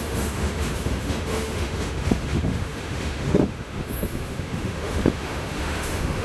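Freight train of covered hopper cars rolling past close by: a steady rumble and clatter of steel wheels on the rails, with a few brief sharp squeals or knocks about two, three and a half and five seconds in.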